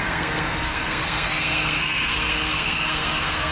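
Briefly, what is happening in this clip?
A DAF recovery truck's diesel engine idling steadily.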